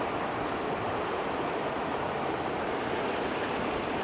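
Creek water rushing steadily over rapids.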